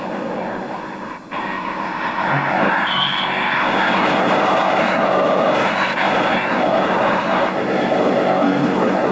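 Rally car engines running hard on a gravel forest stage. After a sudden cut, a second car passes with a rush of spraying gravel in the middle, and its engine revs up again near the end.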